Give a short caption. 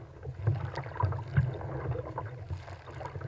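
Sea water rushing and splashing against a kayak's hull as it is paddled downwind through choppy waves.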